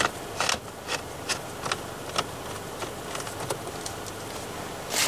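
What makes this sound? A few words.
screwdriver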